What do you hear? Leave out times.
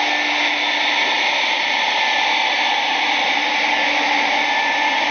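Canister shop vacuum running steadily and loudly, sucking up dry leaves and debris through its hose, with a constant motor hum and a high whine over the rush of air.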